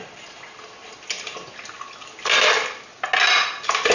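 Metal slotted spoon scraping cooked prawns and squid rings off a china plate into a stainless steel pot. A light clink at the start, then about three scraping strokes in the second half.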